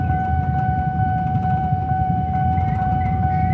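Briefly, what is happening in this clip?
Railway level-crossing warning alarm sounding one steady, unbroken high tone while the barriers are down, over a low rumble of idling motorcycles and traffic.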